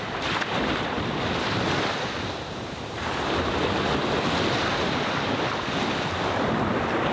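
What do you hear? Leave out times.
Ocean waves washing onto a sandy shore.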